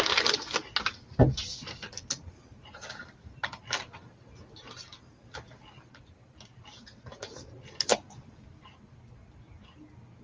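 Trading cards being handled in gloved hands: a burst of plastic rustling, a sharp knock just after, then scattered light clicks and rustles as a card is slid into a clear plastic holder.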